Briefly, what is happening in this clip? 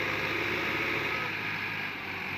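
Tractor diesel engines running steadily under load as two tractors hitched together slowly tow a loaded trolley. The note holds, creeping slightly higher.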